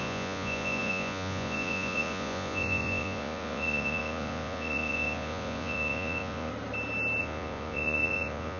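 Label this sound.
warning beeper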